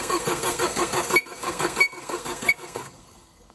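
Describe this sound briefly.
Renault Scenic's four-cylinder petrol engine cranked over on the starter motor.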